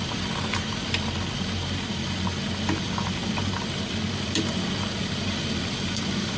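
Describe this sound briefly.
Water from a kitchen tap runs into a stainless steel bowl in two short bursts as okra is rinsed, with small clinks in between.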